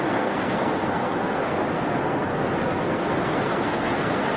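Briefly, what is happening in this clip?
Steady, loud rumbling din of an indoor amusement park hall, with rides running on steel roller-coaster track. It goes on without a break or a clear single event.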